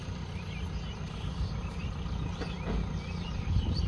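JCB 3DX backhoe loader's diesel engine running steadily with a low rumble, slightly louder near the end.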